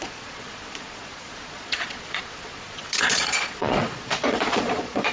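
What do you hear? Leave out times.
Scattered wooden knocks and clatter as a small wooden block is handled.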